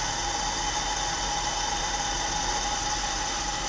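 Green coffee beans being charged from the hopper into the hot rotating drum of a Probat P5 III shop roaster: a steady rushing rattle, with a steady high whine under it.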